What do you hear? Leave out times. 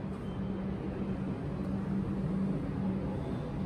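Railway station ambience.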